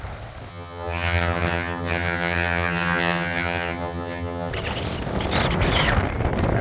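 Strong wind buffeting the microphone with a constant low rumble. A louder hissing buzz sounds over it from about half a second in, and again for a stretch around four and a half to five and a half seconds in.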